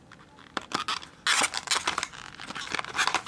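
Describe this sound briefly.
Rustling, scraping and clicking of packaging being handled as a small white video stand is pulled out of a black box insert.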